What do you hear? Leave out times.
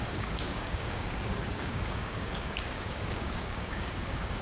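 Crumpled plastic cling film slowly unfolding on its own, giving a steady fine crackle that sounds like rain, with scattered sharper ticks.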